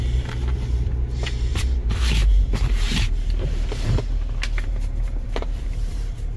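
Jeep Wrangler's engine idling with a steady low hum, heard inside the cabin, with rustling and rubbing handling noises over it. A louder knock comes about two seconds in.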